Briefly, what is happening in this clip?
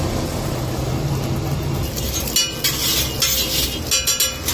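Steel spatula edge chopping food on a flat iron griddle.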